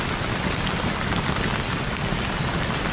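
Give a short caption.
Steady rain ambience with scattered sharp crackles from a fireplace.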